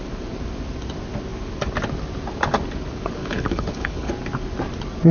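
Computer keyboard keys clicking sparsely and faintly, as someone looks something up on a computer. Near the end there is one short vocal sound from the person, louder than the clicks.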